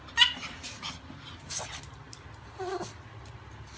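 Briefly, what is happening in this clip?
Small Pomeranian–Pekingese mix dog barking in short, high-pitched yips, irregularly spaced and sometimes in quick pairs: excited play barking.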